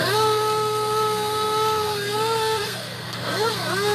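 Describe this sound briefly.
Mack grapple truck's engine and hydraulic boom working.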